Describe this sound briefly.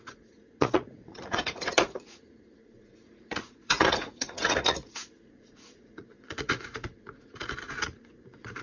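A carving knife and a small gouge cut into cottonwood bark by hand, shaving chips off in many short, irregular scraping strokes.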